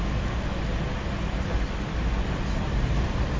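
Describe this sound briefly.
SEPTA Regional Rail train running: a steady low rumble with a noisy hiss above it, no change in pace.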